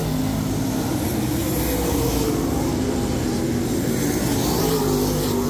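Dirt late model race cars' V8 engines running hard around the oval, several at once, their pitches rising and falling as the cars go through the turns and down the straights.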